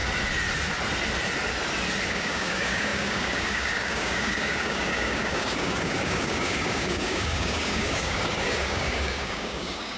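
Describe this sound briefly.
Electric-hauled container freight train passing close by at speed: a loud, steady rumble and clatter of wagons on the rails.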